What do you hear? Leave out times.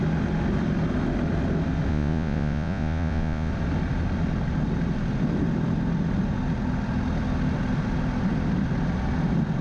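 BMW R1250GS boxer-twin engine running steadily at cruising speed, mixed with even wind and road noise.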